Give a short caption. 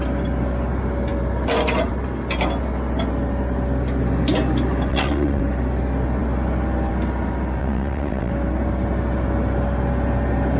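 John Deere 85G excavator's diesel engine running steadily under digging load, with a whine from the hydraulics, as the bucket works the mud.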